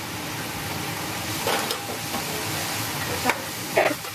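Spinach, onion and sweet corn sizzling in ghee in a non-stick frying pan as they are stirred with a metal slotted spoon, the steady sizzle broken by a few short scrapes and taps of the spoon on the pan.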